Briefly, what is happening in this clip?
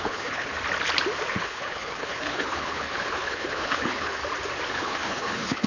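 Shallow stream flowing steadily, with a few sharp knocks.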